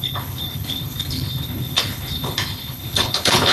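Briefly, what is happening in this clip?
Small irregular metallic clicks and knocks from hand work at a motorcycle's rear wheel hub.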